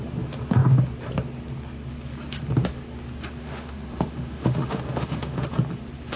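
Soapy sponges squeezed and kneaded by hand in a sink of sudsy water: irregular wet squelches and squishes, the loudest about half a second in.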